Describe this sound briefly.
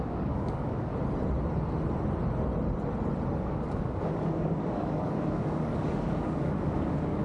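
City street ambience.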